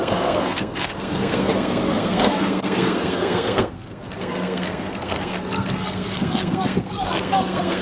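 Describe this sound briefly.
Police dash-camera audio: indistinct, muffled voices over a steady hum and wind and road noise.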